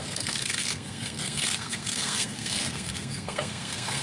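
Kitchen knife cutting through a tough, fibrous banana stem, giving repeated irregular crunching cuts.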